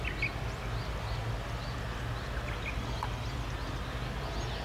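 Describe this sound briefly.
Outdoor rural ambience: a steady low rumble with birds calling now and then.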